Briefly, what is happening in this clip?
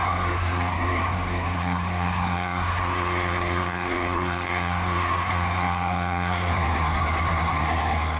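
Great Lakes 2T-1A-2 biplane's 180 hp four-cylinder Lycoming engine and propeller running steadily in flight, heard under the rush of wind past the open cockpit.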